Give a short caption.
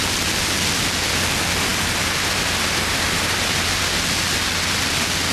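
Robinson R22 helicopter in flight: a steady, loud rush of airflow and rotor noise with a constant low hum underneath, unchanging throughout.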